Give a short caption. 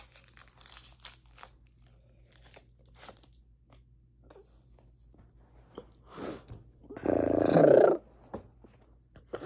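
Pokémon trading cards being handled and flipped through: scattered soft clicks, rustling and crinkling of card stock and pack foil.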